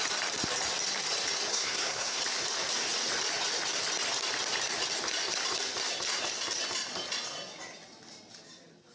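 Audience applauding: dense clapping from many people in a large hall, dying away about seven and a half seconds in.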